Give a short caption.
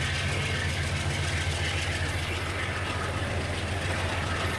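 Diesel freight locomotive running as it passes, a steady low engine drone.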